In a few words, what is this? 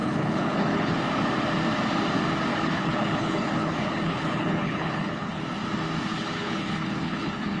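tractor engine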